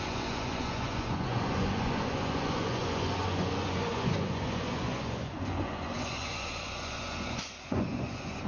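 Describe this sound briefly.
Heil Multitask SL split-body garbage truck working its semi-automated cart tippers: the engine runs under load with a hydraulic whine as carts are lifted and dumped into the hopper, with a few knocks along the way. Wind buffets the microphone.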